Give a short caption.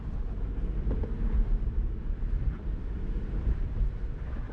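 Jeep Wrangler JL Rubicon's engine running under load as it crawls up a steep slickrock climb, heard from inside the cab as a steady low rumble.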